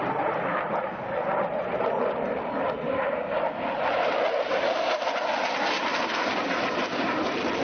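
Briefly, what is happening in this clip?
MiG-29 fighter jet flying a display pass, its twin turbofan engines making a loud, continuous jet noise.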